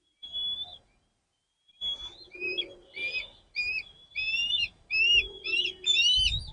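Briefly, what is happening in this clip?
Black kite calling.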